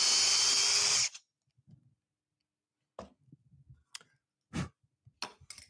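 Cordless drill driver in high gear boring a 10 mm hole in hard oak, running at a steady pitch and stopping abruptly about a second in. Then several light knocks as the drill is set down and the board is moved on the workbench.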